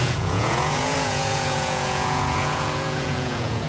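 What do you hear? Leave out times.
Several demolition derby cars' engines running and revving together, with a deep rumble underneath.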